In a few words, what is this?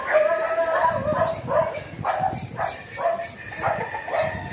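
rooster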